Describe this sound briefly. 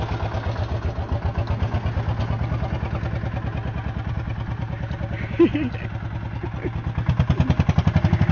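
Patpat farm motor cart's single-cylinder diesel engine running with a rapid, even chugging as the cart is driven about.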